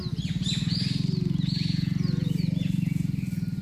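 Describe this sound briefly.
Cattle mooing: a few long, separate moos spread out with pauses between them.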